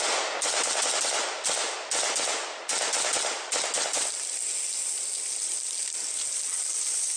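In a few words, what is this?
rifle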